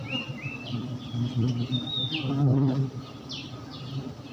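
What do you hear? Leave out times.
Honey bees buzzing around the nest in a steady low hum.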